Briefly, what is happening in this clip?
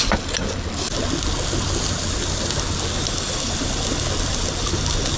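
Whole trout sizzling softly in a dry non-stick pan with no oil, a steady hiss.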